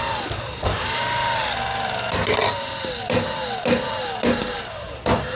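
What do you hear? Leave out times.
Plastic toy football coin bank running its kicker mechanism.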